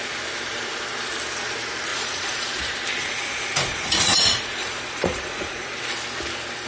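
Marinated chicken pieces sizzling in hot olive oil in a pan as a silicone spatula pushes them around, with a loud clatter a little past halfway and a sharp knock about a second later.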